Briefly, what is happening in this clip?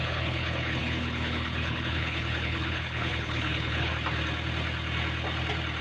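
Backhoe loader's diesel engine running steadily as the backhoe arm digs sand from the stream bed.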